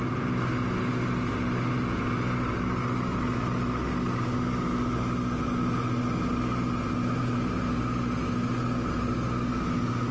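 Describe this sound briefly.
Ford Tri-Motor's three radial engines and propellers running steadily in level flight, heard from inside the cabin as a loud, unchanging low hum.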